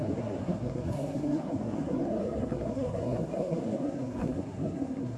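Queensland Rail SMU-class electric suburban train, two units coupled, running past: a steady rumble of steel wheels on rail with a few brief clicks.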